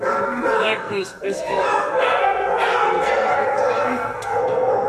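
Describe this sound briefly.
Shelter dogs barking and yipping in the kennels, nearly continuous and overlapping, with two brief lulls.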